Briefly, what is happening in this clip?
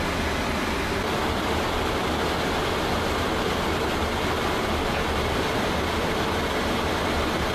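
Steady rushing noise over a low hum: the ambient noise of a Boeing 787 flight deck, with a few faint ticks.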